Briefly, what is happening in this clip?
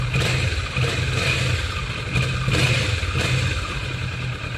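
Kawasaki Vulcan S 649 cc parallel-twin engine through its stock exhaust.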